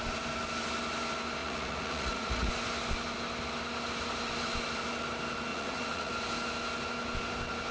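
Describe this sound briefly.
Steady drone of an aircraft engine heard from inside the cabin, with a constant hiss of wind and occasional short low thumps on the microphone.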